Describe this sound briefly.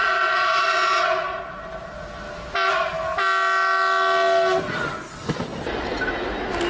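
Horns of several different trains, diesel locomotives and electric multiple units among them, sounding in a string of short and long blasts. Many are multi-note chords.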